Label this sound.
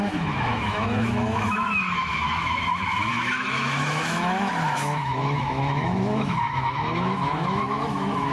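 drift car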